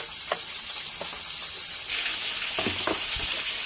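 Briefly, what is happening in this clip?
Cleaver chopping ginger on a plastic cutting board.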